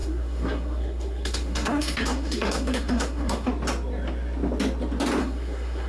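A quick, irregular series of sharp clicks and knocks, like small hard objects being handled off to one side, loudest about one and a half seconds in and again near the end, over a steady low hum.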